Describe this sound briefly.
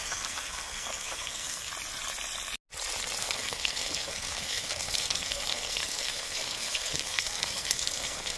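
Tilapia pieces sizzling as they fry in hot oil in a metal kadai, with a few knocks of a perforated metal slotted spoon against the pan.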